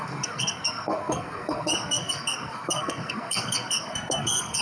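Marker squeaking on a whiteboard in many short, high chirps as words are written, with a few sharp taps of the tip against the board.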